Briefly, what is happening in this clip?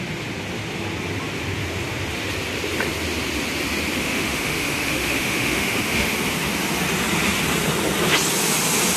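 Dolgoch Falls waterfall.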